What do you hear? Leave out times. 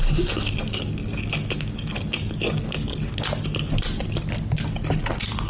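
Close-miked eating sounds: a man chewing and crunching on food, naan tearing, and small clicks of fingers against plates, over a steady low hum.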